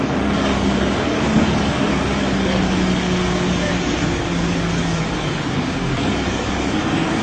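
A Caterpillar tracked excavator's diesel engine running steadily under load as the machine crawls on its tracks, with a low hum throughout. There is a single sharp knock about one and a half seconds in.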